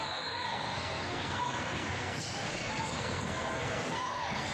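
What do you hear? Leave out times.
Basketball game in a gym: a ball bouncing on the hardwood court amid voices calling out from players and the sidelines, all echoing in a large hall.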